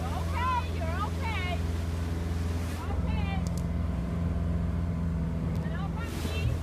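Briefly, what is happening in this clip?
Motorboat engine running at a steady speed while towing a water skier, a constant low drone with rushing wind and water noise over it at times.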